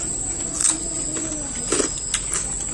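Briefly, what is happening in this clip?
Eating by hand: fingers working rice and mouth smacks and sharp clicks while chewing cooked snails.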